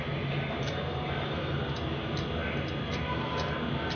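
Metal spoon spreading green chutney over a slice of bread on a wooden board, with soft scrapes and scattered small clicks and taps of the spoon against the board and the chutney bowl.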